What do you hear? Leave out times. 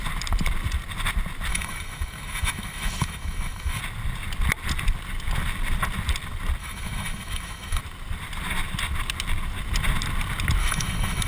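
Mountain bike rolling fast over dirt singletrack: tyres rumbling on the trail.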